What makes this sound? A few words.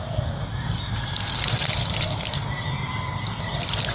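watering can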